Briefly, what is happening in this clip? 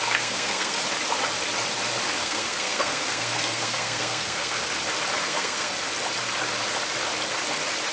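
Whole sheepshead frying in hot oil in a wok: a steady sizzle with scattered small pops and crackles.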